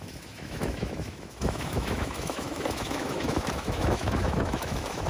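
Strong, gusty cyclone wind buffeting the microphone and blowing through the trees, getting louder about one and a half seconds in.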